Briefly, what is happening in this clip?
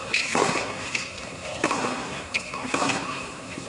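Tennis rally on a hard court.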